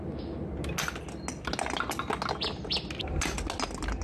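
Toy dart gun being fired, each shot a sharp snap, about a second in and again past three seconds, with lighter clicks and knocks in between.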